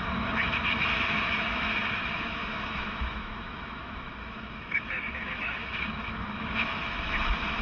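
Wind rushing over the microphone of a GoPro on a paraglider in flight during the descent to land: a steady hiss that swells and eases, with a few short knocks.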